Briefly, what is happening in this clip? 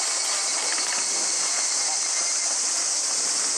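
Steady chorus of insects, an even high hiss, with faint hoofbeats of a horse cantering on arena sand.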